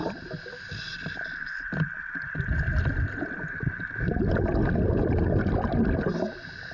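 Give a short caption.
Scuba regulator breathing underwater.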